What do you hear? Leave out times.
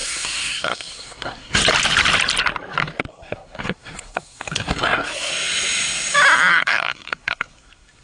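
Scuba diver breathing through a regulator underwater.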